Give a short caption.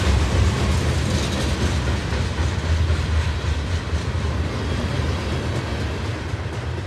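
Freight train cars rolling past close by: a steady rumble of wheels on rail.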